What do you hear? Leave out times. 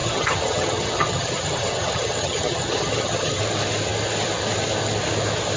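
A few scattered sharp knocks and clicks.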